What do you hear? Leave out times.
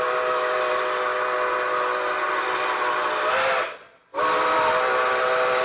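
Chesapeake and Ohio 2765, a 2-8-4 Berkshire steam locomotive, blowing its steam whistle in three long blasts with short breaks between them, several notes sounding at once.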